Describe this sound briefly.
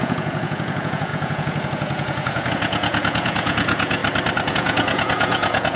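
1951 John Deere MT tractor's two-cylinder engine running steadily as the tractor drives across the field.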